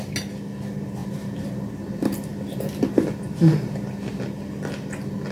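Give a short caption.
Cutlery clinking and scraping on a plate during a meal.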